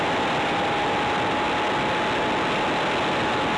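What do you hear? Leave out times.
Onboard recording of an RC model Tiger Moth biplane in flight: a loud, even rush of air and motor noise with a steady whine that drifts slightly in pitch.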